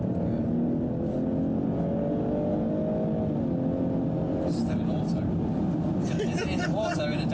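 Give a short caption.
BMW M240i's turbocharged 3.0-litre straight-six accelerating hard from a standstill, its pitch climbing and dropping back at each upshift. Later the engine settles to a steadier note that rises and falls gently as the car drives on.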